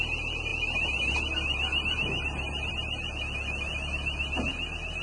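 Evoquip Colt 600 tracked mobile screener running, its diesel engine giving a low drone that changes note about a second in and again near the end, with its travel alarm warbling on one high pitch throughout.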